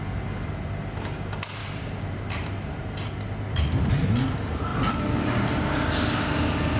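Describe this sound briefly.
Bolts being tightened by hand on a trolley's metal frame: scattered clicks and taps of the tool and metal.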